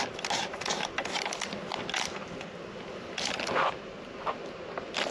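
Screwdriver work refitting a small metal retaining plate onto the rear of a Kenwood head unit's metal chassis: irregular light clicks and scrapes of metal on metal, with sharper clicks about two and three and a half seconds in.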